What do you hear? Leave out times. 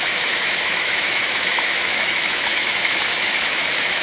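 Small spring stream splashing down a mossy rock ledge in a little cascade and running over stones: a steady, even rush of water.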